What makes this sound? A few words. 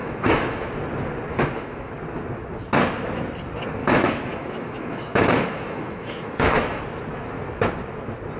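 fireworks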